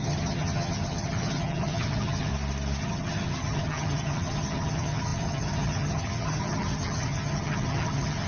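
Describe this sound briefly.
Tractor-driven Kamdhenu maize thresher running steadily under load while shelling corn, with the steady drone of the 15 hp Kubota mini tractor's engine driving it. A few faint ticks over the drone.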